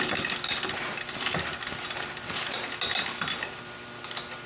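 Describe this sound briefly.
Irregular metallic clinks and scrapes of steel tools and parts being handled on a milling machine's table and vise, over a faint steady hum.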